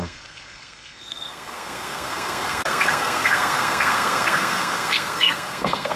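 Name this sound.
bird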